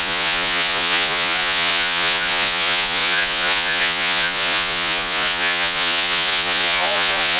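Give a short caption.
Surface noise of an 1889 Edison wax-cylinder phonograph recording.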